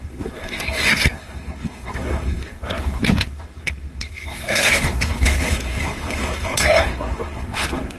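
Chickens clucking in several short bursts, with a steady low rumble underneath.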